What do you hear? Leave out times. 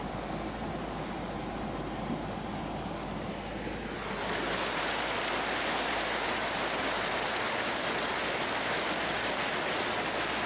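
Floodwater rushing and splashing against the front of a vehicle as it drives through deep water, over a steady low hum.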